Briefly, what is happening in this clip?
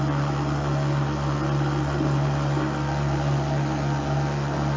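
Small electric water pump running steadily with an even hum, drawing salt water through a cyclonic separator into a pop bottle.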